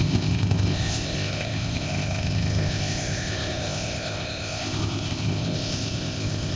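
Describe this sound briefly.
Soviet IZh two-stroke motorcycle engine running while riding off-road, its pitch rising and falling as the throttle opens and closes.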